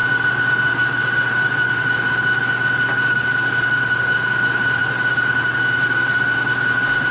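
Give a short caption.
Grizzly G0776 lathe running on power feed while boring out the bore of a cast iron pulley, taking about a 12-thousandths pass. A steady high whine over a low hum, unchanging throughout.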